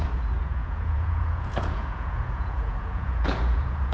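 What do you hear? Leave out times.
Padel rally: a padel ball struck by rackets and bouncing on the court and glass, about five sharp, unevenly spaced knocks.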